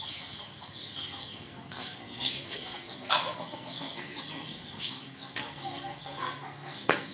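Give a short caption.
Chickens clucking.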